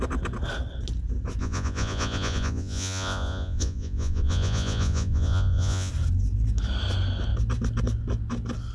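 A penny scratching the coating off a lottery scratch-off ticket in quick runs of strokes, with short pauses between runs.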